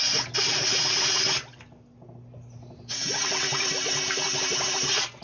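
Compressed-air blow gun blasting under water, two bursts of hissing and bubbling, about a second and a half and then two seconds long. Air is being forced up the outboard's lower unit to clear its cooling-water passages, since no water came out of the exhaust holes; the owner suspects a worn or hardened water-pump impeller.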